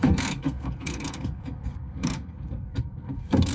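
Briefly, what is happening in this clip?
Hand ratchet clicking in quick runs as it loosens the 10 mm bolts holding a truck fog light, with short pauses between runs.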